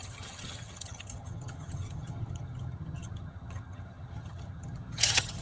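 A low engine-like hum that swells through the middle and fades, with scattered light clicks and one sharp click about five seconds in.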